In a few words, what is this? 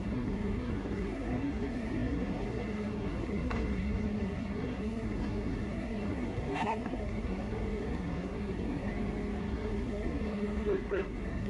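fire truck engine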